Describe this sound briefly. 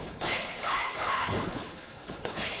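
Basketball play on a gym court: about four heavy thuds of the ball and players on the hardwood floor, with shouting voices between them.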